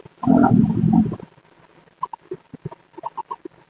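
A man's drawn-out hesitation 'um', about a second long, starting half a second in, followed by a few faint scattered clicks.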